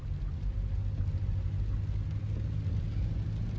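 A car driving steadily, heard from inside the cabin: a continuous low rumble of engine and tyres on a wet road.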